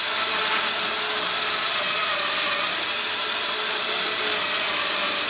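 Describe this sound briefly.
Homemade bandsaw mill.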